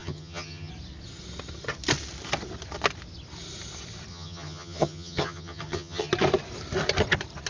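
Scattered light clicks and knocks of a metal cover and tools being handled and fitted under a car, with a louder run of knocks near the end.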